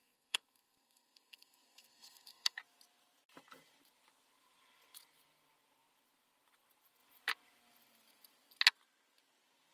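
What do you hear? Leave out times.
Copy paper rustling and crinkling as folded paper-craft parts are handled and pressed into shape, with a few sharp clicks and taps from tweezers against the paper and table.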